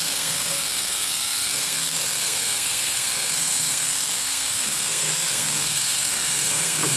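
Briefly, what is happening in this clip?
Cordless drill spinning a steel wire cup brush against a rusty cast grill grate, scouring off rust and old grease: a steady scraping hiss with a high motor whine, running without a break.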